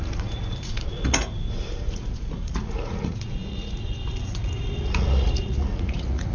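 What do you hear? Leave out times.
Wet chewing of a mouthful of rice and rohu fish curry eaten by hand, with many scattered sharp mouth clicks, and fingers squishing curry-soaked rice on the plate.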